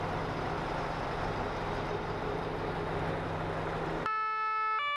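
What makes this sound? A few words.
fire engine siren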